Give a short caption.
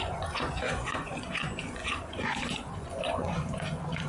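Close-up eating sounds: chewing and biting fried rice vermicelli with bean sprouts, crunching with many small wet mouth clicks.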